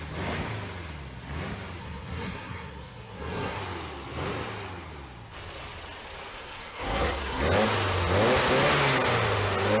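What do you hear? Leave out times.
1966 VW Type 3 Fastback's air-cooled flat-four (a 1776 rebuild) revved up and down in repeated throttle blips at the tailpipe.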